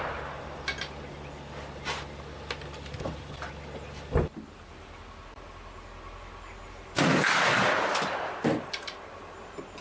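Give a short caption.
Two shots from a .44 calibre percussion double rifle firing round balls over a black-powder charge.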